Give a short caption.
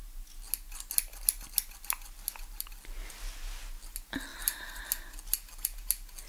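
Metal hairdressing scissors, thinning shears among them, snipping close to the microphone in quick runs of several snips with short pauses between.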